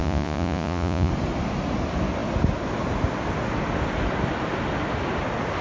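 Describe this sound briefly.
Surf breaking on a sandy beach.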